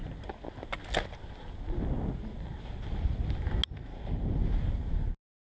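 Wind buffeting an action camera's microphone as a telemark skier runs through powder snow, a dense low rumble with a few sharp clicks. The sound cuts off suddenly to silence near the end.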